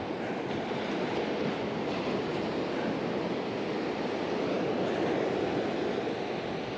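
Steady rushing noise of surf washing up the beach, mixed with wind on the microphone.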